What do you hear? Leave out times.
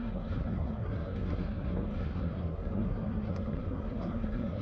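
Steady rumble of motor traffic on a busy road, heard from a moving bicycle, with wind on the microphone.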